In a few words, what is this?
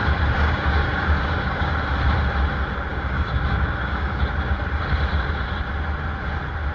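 motorcycle engine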